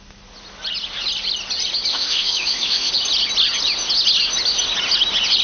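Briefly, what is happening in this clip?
Natural ambience.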